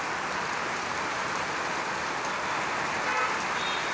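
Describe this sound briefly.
Heavy rain pouring steadily onto wet ground.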